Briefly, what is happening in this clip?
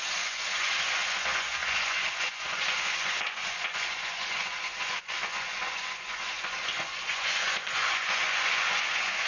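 Whole fish, scales left on, sizzling in hot oil in a frying pan.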